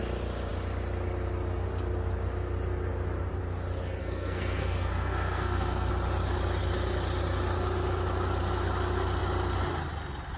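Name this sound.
dozer engine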